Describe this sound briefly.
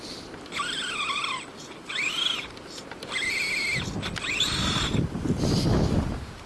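Electric motor and drivetrain of an Axial RC truck whining in short bursts, the pitch rising and falling as the throttle is worked while it churns through snow.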